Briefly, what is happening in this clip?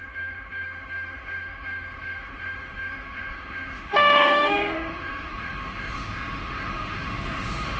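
Freight train passing: the tail of one train rolls by.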